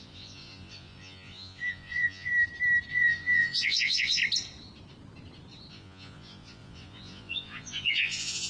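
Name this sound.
bird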